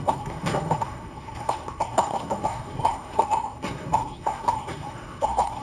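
Homemade putt-putt (pop-pop) boat engine, a flame-heated shoe polish can boiler with a copper tube, sputtering with irregular sharp metallic clicks and pops, a few a second, rather than a steady putt-putt. It is running fitfully, which the builder puts down to the nozzle sucking in air.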